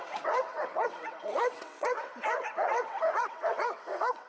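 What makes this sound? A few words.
dog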